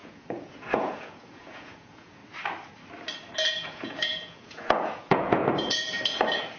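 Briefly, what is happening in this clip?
A knife chopping carrots on a wooden cutting board, mixed with irregular knocks and clanks of cast-iron pots and a lid being handled. Some of the metal clanks ring briefly.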